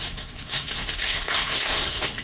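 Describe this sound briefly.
Panini Mosaic trading cards and foil packs being handled.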